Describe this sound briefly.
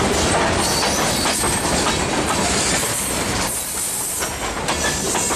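Tank cars of a CSX manifest freight train rolling past close by: a continuous loud rumble of steel wheels on rail, with clattering over rail joints and now and then a wheel squeal.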